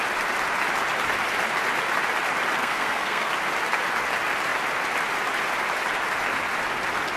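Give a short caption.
Concert hall audience applauding steadily.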